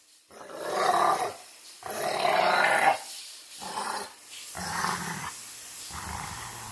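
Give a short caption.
Two dogs, a black-and-tan puppy and a larger black dog, growling at each other in rough play-fighting, in irregular bursts with short gaps.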